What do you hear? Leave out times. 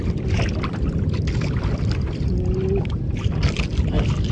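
Steady wash of wind and water around a small fishing boat at sea, with scattered short knocks.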